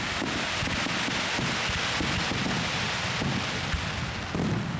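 Fireworks grand finale: aerial shells bursting in rapid succession, with a dense, continuous crackle and frequent low booms.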